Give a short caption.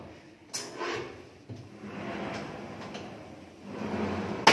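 Sliding whiteboard panels rolling along their track in repeated rumbling pushes.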